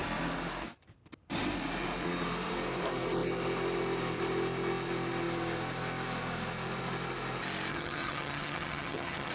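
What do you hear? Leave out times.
Cordless reciprocating saw running and cutting through white oak bottom planks, trimming their ends flush at the hull's edge.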